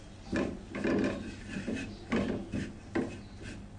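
Wooden spatula scraping and stirring flour and garlic around a metal frying pan, a run of uneven rasping strokes as the flour is roasted in a little oil for a white sauce.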